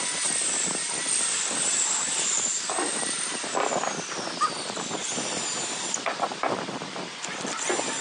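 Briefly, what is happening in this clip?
Cordless drill running with a high-pitched motor whine as it bores into wooden blocks. It speeds up and slows down several times, with short stops and a few sharp clicks between holes.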